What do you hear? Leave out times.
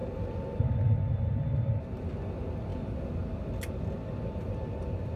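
Steady cabin roar of an Airbus A380 on approach, heard from a window seat over the wing: engine and airflow noise with a steady hum.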